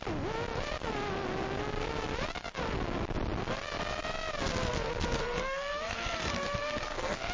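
Whine of an FPV racing quadcopter's brushless motors (Racerstar BR2205 2300KV) and three-blade 5-inch props. The pitch swings up and down again and again as the throttle changes, over a steady hiss.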